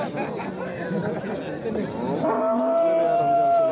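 One of the young cattle moos once, a single long, steady call that starts about two and a half seconds in and stops just before the end, over the chatter of a crowd.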